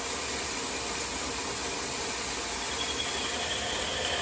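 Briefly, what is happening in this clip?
CNC lathe cutting a bar held in its chuck: a few knocks.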